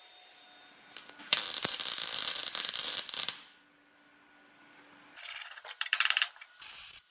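MIG welder crackling as it lays a plug weld through a hole in a steel car body panel: one burst of about two seconds, then several short bursts a couple of seconds later.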